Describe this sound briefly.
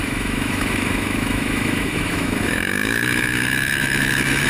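Honda TRX400EX quad's single-cylinder four-stroke engine running on a gravel trail.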